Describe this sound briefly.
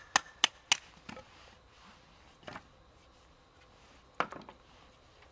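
A hatchet splitting firewood into kindling on a wooden stump.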